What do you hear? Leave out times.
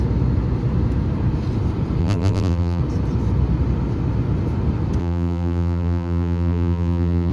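Steady low rumble of an Airbus A320 heard from inside the passenger cabin, holding at an even level.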